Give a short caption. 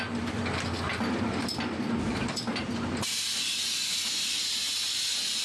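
Glass-bottle beer rinsing and filling machinery running with a steady hiss.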